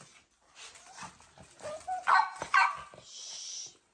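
A small dog barking: a few faint yips, then two loud sharp barks about half a second apart, a little over two seconds in.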